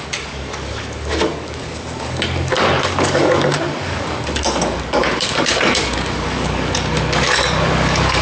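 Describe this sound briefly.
Irregular clicks, knocks and rattles of hands working among the wiring, plastic connectors and panel parts behind a Land Rover Series III dashboard, over a steady low rumble.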